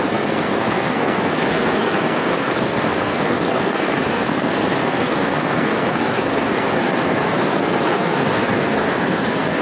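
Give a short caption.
Heavy rain falling steadily, an even, unbroken hiss.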